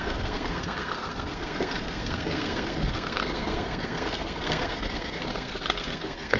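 Mountain bike rolling down a wet dirt trail: steady tyre and wind noise on a handlebar-mounted camera, with occasional clicks and knocks from the bike over the bumps.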